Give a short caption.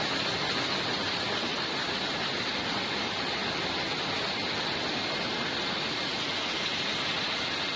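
Towel loom running at speed: a fast, continuous mechanical clatter that blends into a steady, loud noise.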